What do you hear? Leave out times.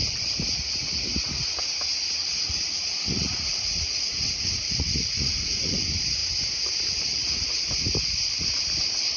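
Steady, high-pitched chorus of insects.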